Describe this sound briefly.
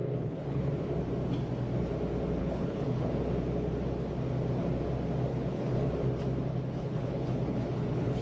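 Cummins ISL diesel engine and Allison B400R automatic transmission of an Orion VII Next Generation transit bus, heard from inside the rear of the cabin while the bus drives: a steady loud engine drone whose pitch shifts a few times as the bus changes speed.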